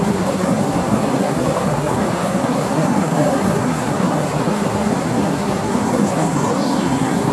Hagenauer Strasse, Wiesbaden, Parkplatz
Früh am Morgen